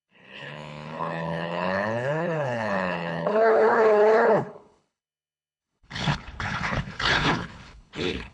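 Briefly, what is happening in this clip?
A bull calling in a series of separate moos, some short and some rising in pitch.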